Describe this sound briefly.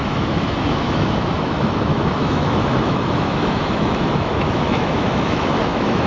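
Ocean surf breaking and washing up the sand in a steady, continuous rush.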